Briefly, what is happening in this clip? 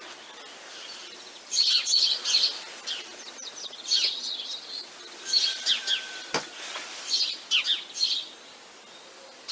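House sparrows chirping.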